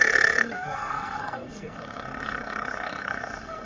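Little penguins calling: a loud drawn-out call that stops about half a second in, then quieter, shorter calls and a faint long call in the second half.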